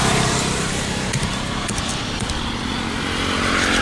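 Three sharp chops about half a second apart, a fish-cutting knife striking a wooden chopping block, over a steady hum of road traffic.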